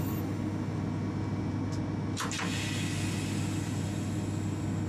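Steady low hum of an EP20 electric locomotive's equipment heard in the cab, with two sharp clicks close together about two and a half seconds in.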